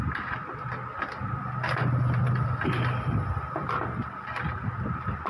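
Scattered clicks and knocks of hands and a screwdriver working on the plastic chassis and power supply unit of an Epson inkjet printer, over a steady background hum.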